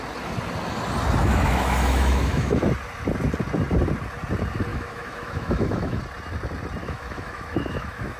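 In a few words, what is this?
truck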